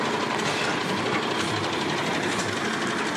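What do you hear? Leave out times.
1992 Dennis SS 237 fire truck's diesel engine running steadily as the truck drives slowly past close by, a loud even drone.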